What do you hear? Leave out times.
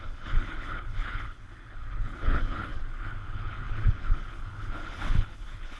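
Wind buffeting the microphone of a helmet-mounted GoPro and skis scraping over hard-packed snow during a fast descent of a steep slope. The rushing and scraping swell and fade unevenly, with a few sharp scrapes.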